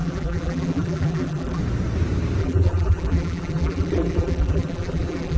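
Steady low rumble of vehicle noise, with a hiss above it.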